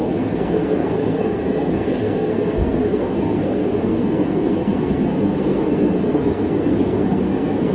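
Steady, loud, unchanging mechanical drone, as of shop equipment running in the garage.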